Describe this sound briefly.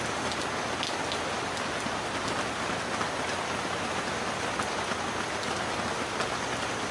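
Heavy rain falling steadily, an even hiss with occasional sharp clicks of single drops striking a surface.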